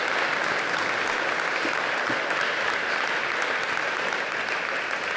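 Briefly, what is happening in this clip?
Audience applauding: the clapping breaks out all at once, holds steady.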